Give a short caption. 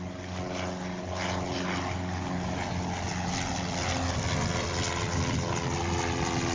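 Cessna 172 Skyhawk's engine and propeller on its climb after takeoff, passing overhead.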